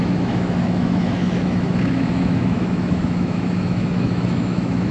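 A steady, low engine hum: one unchanging drone that neither rises nor falls.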